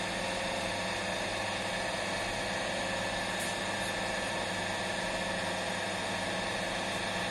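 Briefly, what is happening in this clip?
Commercial bakery dough mixer running steadily.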